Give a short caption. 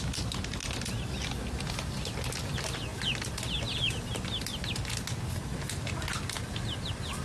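Young chickens peeping and chirping in many short, repeated calls that slide downward, with scattered sharp clicks of their beaks pecking at a cucumber.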